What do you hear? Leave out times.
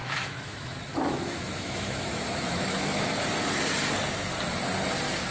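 Small Suzuki hatchback's engine idling as the car creeps forward at walking pace.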